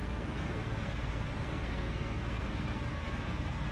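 Mini vortex mixer running with a plastic conical tube held down in its cup, shaking the sample: a steady mechanical whir, heaviest in the low end, without a break.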